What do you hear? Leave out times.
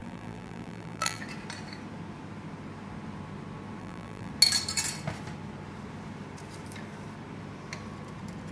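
Metal spoon clinking against a china plate and a saucepan during plating.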